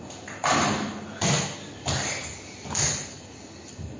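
Small toy basketball bouncing and striking hard surfaces of a room: four sharp thuds within about three seconds, each followed by a short ringing echo.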